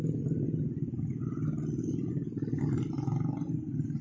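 Motorcycle and car engines running in slow-moving road traffic, with a motorcycle engine idling and pulling away close by as a steady, loud low rumble.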